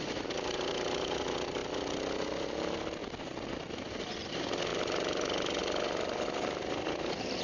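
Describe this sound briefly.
Go-kart engine heard from the driver's seat during hot laps, running hard with its pitch climbing and falling with the throttle.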